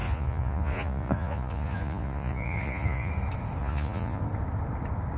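Outdoor handling noise: a few small clicks and rustles as a landing net is handled, over a steady low rumble, with a faint brief tone about halfway through.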